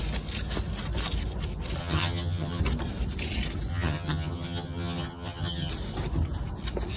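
Hands tying a fabric tie around the blind's metal frame rail: soft rustling of the camouflage fabric with scattered light clicks and scrapes.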